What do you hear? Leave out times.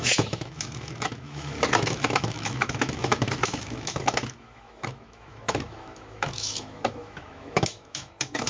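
Two Beyblade Burst spinning tops whirring in a plastic stadium, clattering against each other and the stadium walls with rapid sharp clicks.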